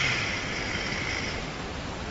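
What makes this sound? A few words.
chainsaw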